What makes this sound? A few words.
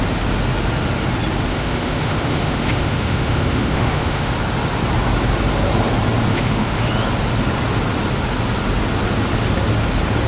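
cricket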